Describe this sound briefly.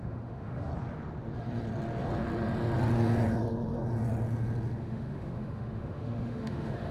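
Commercial stand-on lawn mower's engine running steadily while mowing grass, its level dipping and swelling as the mower moves along.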